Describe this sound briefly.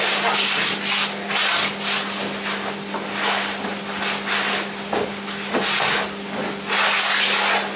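Cloth of a kung fu uniform swishing and rustling with fast arm strikes and footwork during a Wing Tsun Biu Tze form, over a steady electrical hum.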